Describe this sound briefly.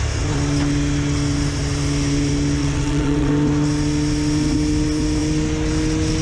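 Honda CBR600 F4 sport bike's inline-four engine under way.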